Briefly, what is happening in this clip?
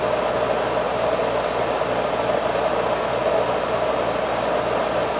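Steady room background noise: an even hiss with a low hum, unchanging, with no distinct events.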